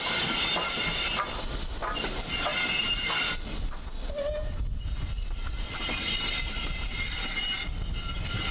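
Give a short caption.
BR Standard Class 4 4-6-0 steam locomotive No. 75014 and its train of Mk1 coaches approaching and rolling past with a low rumble.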